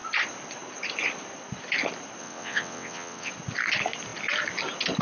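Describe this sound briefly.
Insects buzzing in a steady, high continuous drone.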